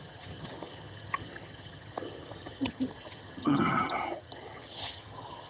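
Steady chirring of crickets, with scattered light clicks of utensils and a short breathy sigh with a falling pitch about three and a half seconds in.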